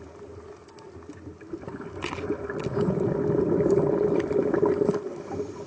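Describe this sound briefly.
Scuba diver's regulator exhaust bubbles heard underwater.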